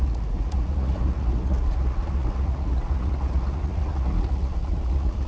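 A vehicle driving on a dirt track in heavy rain, heard from inside the cab: a steady low rumble of the vehicle under a dense hiss of rain, with a few faint ticks of drops.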